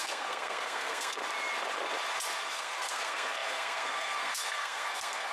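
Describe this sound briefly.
Passenger train cars rolling slowly past in the rain: a steady hiss with scattered sharp clicks. Past the midpoint a diesel locomotive engine's low drone with a steady hum comes in and holds.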